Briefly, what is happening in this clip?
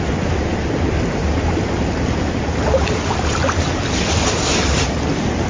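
Water of a small shallow river running.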